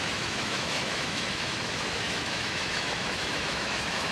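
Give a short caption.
Mixed freight cars of a long Florida East Coast Railway freight train rolling past on the rails: a steady, unbroken rolling noise of wheels and car bodies with no letup.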